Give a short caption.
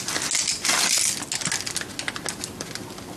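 Foil-lined corn-chip pouch crinkling in irregular bursts as it is shaken and the corn chips are tipped out of it into a skillet.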